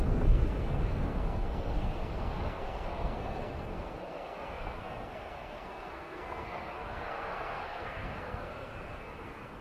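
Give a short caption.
Boeing 737-700's CFM56 jet engines running at taxi power as the airliner rolls along the taxiway.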